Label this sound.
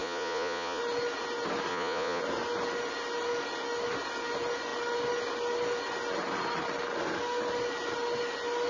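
hand mixer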